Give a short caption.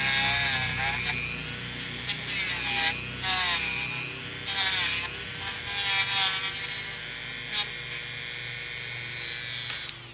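Dremel rotary tool cutting and grinding a red 3D-printed plastic part. Its high motor whine dips in pitch and recovers as it bites into the plastic.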